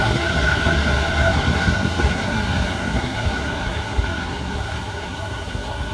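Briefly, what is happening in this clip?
JR 209 series electric commuter train pulling away along the track. Its steady motor whine and low wheel rumble fade as it recedes.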